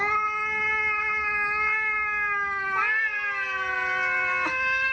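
A cat's long, drawn-out yowl held at a nearly steady pitch, wavering and rising briefly about three seconds in before carrying on.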